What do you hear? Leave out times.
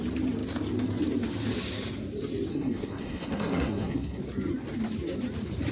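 A flock of domestic pigeons cooing over and over.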